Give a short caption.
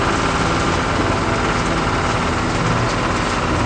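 Tractor engine running steadily, with a fast, even chugging beat and no change in speed.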